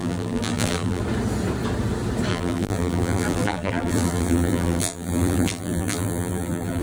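Steady rumble of a commercial kitchen charbroiler and its exhaust hood, with about five sharp metallic knocks and clanks as utensils and the steak meet the grill grates.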